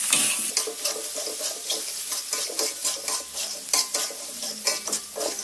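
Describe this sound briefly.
Stir-frying in a hot metal wok: vegetables sizzling with a steady hiss.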